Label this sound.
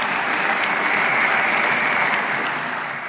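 audience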